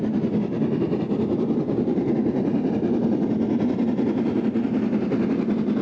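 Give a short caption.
A steam locomotive approaches and passes close by with a train of coaches.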